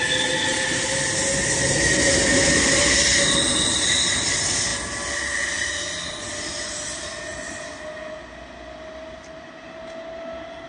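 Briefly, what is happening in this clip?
SBB double-deck electric train pulling out and accelerating away, its traction drive whining in several tones that rise steadily in pitch.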